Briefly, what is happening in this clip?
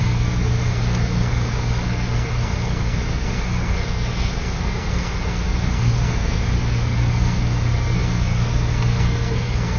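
Steady, loud machinery drone of a ship's engine room.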